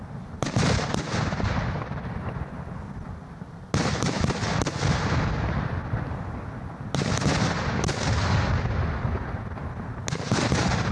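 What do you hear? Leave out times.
Aerial firework shells bursting in a steady sequence.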